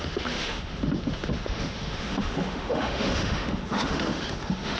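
Handling noise: a jacket sleeve rustling and brushing against a body-worn camera, with scattered light knocks and taps as hands work over the boat's fittings, over a steady low rumble.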